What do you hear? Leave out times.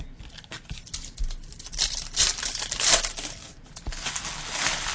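Foil trading-card pack wrappers crinkling and tearing as they are ripped open by hand, in repeated bursts.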